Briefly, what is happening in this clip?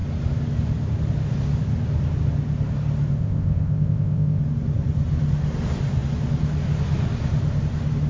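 A large ship's bow pushing through the sea.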